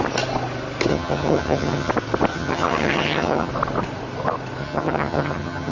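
Motorcycle engine running at low speed with a steady low hum, wind buffeting the microphone, and frequent short clicks and knocks.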